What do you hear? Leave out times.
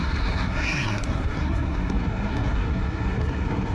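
Small boat's motor running steadily while a catfish is played on a spinning rod, with a few short, sharp noises.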